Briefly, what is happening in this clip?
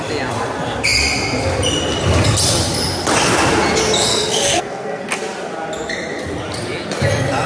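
Badminton rackets striking a shuttlecock during a doubles rally: a string of sharp hits at irregular intervals, echoing in a large indoor hall.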